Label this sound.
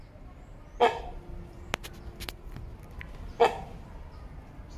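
hornbill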